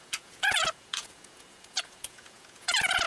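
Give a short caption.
Scattered metal clicks and clinks of a wrench and small steel gears as the nut is undone and the reversing gears on an Atlas Craftsman lathe headstock are worked off their shouldered bolts.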